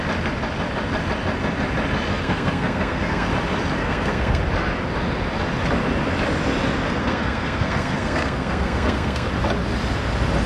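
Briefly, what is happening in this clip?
Hydraulic breaker hammer on a Caterpillar 325D L excavator pounding concrete, a rapid, steady run of blows.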